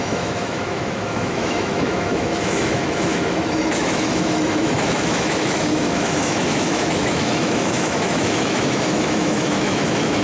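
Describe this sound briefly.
Double-deck electric commuter train running past close below, a steady loud rolling rumble of its wheels on the rails and points, with clattering and faint high wheel-squeal tones now and then.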